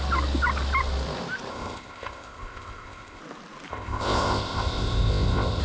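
Chickens clucking in short, quick calls during the first second or so. From about four seconds in, a steady low rumble of outdoor background noise takes over.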